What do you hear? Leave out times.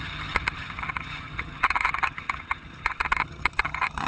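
Off-road motorcycle running under way on a bumpy dirt trail, with wind rushing over the microphone and frequent knocks and rattles as the camera is jolted.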